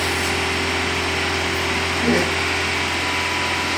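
Steady mechanical hum with an even hiss behind it, with no change in level, and a short spoken "yeah" about halfway through.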